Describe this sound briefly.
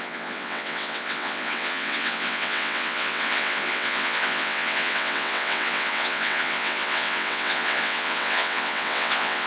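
HO scale model train running on the layout out of sight.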